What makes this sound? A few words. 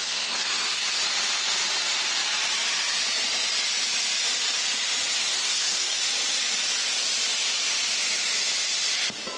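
cutting torch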